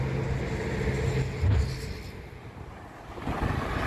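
Road traffic: a steady vehicle hum with a sudden thump about halfway through. Then it goes quieter before the rushing tyre noise of an approaching car builds near the end.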